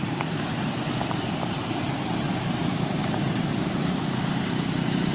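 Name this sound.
road traffic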